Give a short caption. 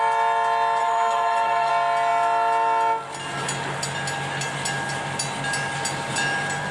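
EMD GP10 diesel locomotive's multi-note air horn sounding the grade-crossing signal in a series of long blasts broken by two short ones.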